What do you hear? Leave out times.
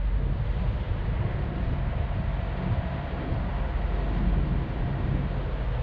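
Wind buffeting the microphone over the steady low rumble of a small passenger ferry's engine as it crosses the harbour channel.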